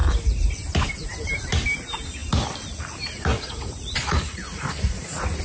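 Steady walking footsteps, a little more than one step a second, over a constant high insect trill with a few faint bird chirps.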